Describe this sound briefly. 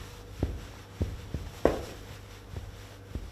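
Foley footsteps.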